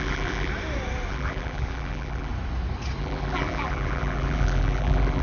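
Road traffic rumbling steadily, growing louder about four and a half seconds in, with faint voices over it.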